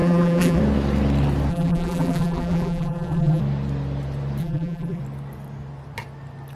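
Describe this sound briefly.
Motor vehicle engines passing, in two long swells.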